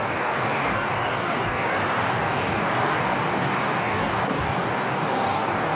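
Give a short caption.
Insects chirring in a steady, high continuous trill over a faint even background hiss.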